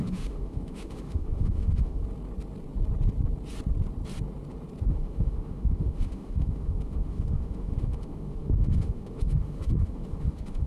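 Low, uneven rumbling noise with a few faint clicks of tarot cards being handled and laid out on a desk. A brief 'mm' hum comes just after the start.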